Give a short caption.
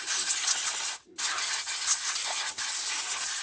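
Compressed air hissing out of an air-hose blow nozzle as a chainsaw is blown clean.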